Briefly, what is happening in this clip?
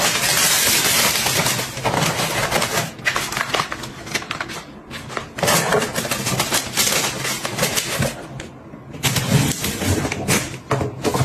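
Hands handling packaging: paper and cardboard rustling, with many quick taps, clicks and knocks as boxes and lids are moved about.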